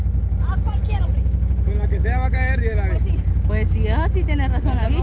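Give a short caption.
Voices talking throughout over a steady low rumble.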